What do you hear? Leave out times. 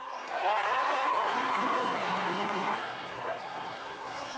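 Basketball game sounds in a large gym.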